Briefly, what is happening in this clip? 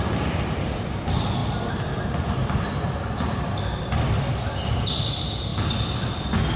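Basketballs bouncing on a hard indoor court in a large gym, with short high sneaker squeaks and background voices.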